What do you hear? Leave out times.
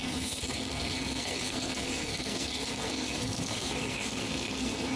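Butter-garlic sauce simmering gently in a nonstick pan while a silicone spatula stirs and turns the chicken pieces through it.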